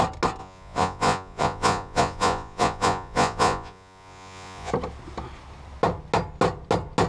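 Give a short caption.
Hammer tapping a screwdriver against a fuel pump lock ring to drive it around and unscrew it, done without the special removal tool.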